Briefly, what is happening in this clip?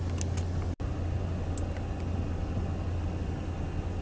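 Steady engine and road drone inside a moving car's cabin: a constant low hum with tyre noise.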